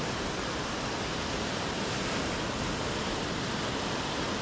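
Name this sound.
ocean waves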